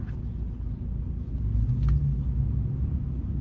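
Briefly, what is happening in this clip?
Steady low rumble of a car cabin, with a couple of faint clicks.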